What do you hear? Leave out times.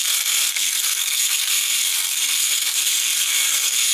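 Craftsman wood lathe spinning a wooden spindle blank while a hand-held turning tool cuts into it: a steady hiss of cutting wood over a steady motor hum, with faint irregular ticks.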